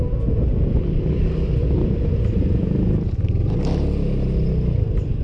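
Small motorcycle engine running as the bike rides along a street at low speed, its pitch shifting a little around the middle.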